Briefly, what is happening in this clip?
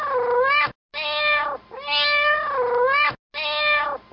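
A cat meowing: the same pair of drawn-out meows.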